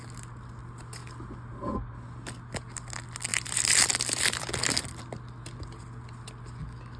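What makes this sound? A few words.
booster pack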